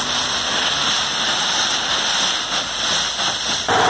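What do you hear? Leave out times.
Dry leaves crackling and rustling as a plastic sack of leaves is shaken out onto a heap.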